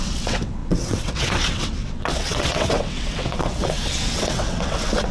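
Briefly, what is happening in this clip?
A clear plastic record sleeve crinkles and rustles as a vinyl picture disc is handled and slid into it, with a few sharp clicks and taps among the rustling.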